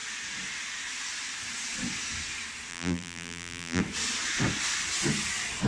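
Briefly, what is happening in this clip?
LNER B12/3 steam locomotive 8572 pulling away: steam hissing.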